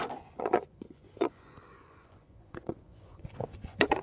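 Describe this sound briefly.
A wooden dolly on caster wheels being set down on a concrete floor and shuffled about, with a metal jacking rail loaded onto it.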